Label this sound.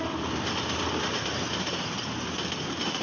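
train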